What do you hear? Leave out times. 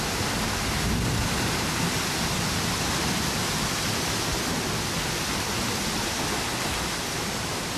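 Strong wind and ocean surf on a tropical beach: a continuous rushing hiss of wind through palm trees and breaking waves that slowly swells and fades, with low rumbles of gusting wind a few times.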